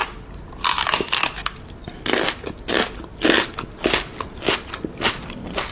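A Chihuahua puppy licking and nibbling a person's ear close to the microphone: a run of short smacking, crackling mouth sounds, a little under two a second.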